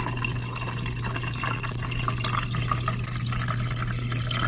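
Water running from a refrigerator door dispenser into a plastic water bottle, faint, with a steady low hum underneath.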